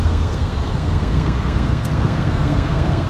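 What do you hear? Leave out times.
Steady low outdoor rumble of background noise.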